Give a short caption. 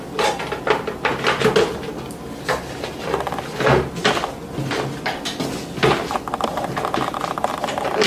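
Metal outer casing of a Zojirushi hot water boiler being slid down over its plastic internals and worked into place by hand: irregular clicks, knocks and scraping.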